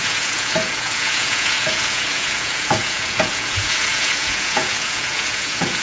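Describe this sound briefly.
Sliced tomato, bell pepper and onion sizzling steadily in oil in a frying pan, with a wooden spatula stirring them and knocking lightly against the pan now and then.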